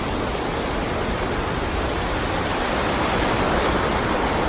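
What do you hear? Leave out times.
Ocean surf: a steady wash of noise.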